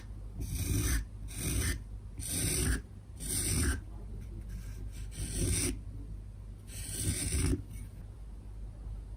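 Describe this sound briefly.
Scraping strokes across the surface of a slip-coated clay pot.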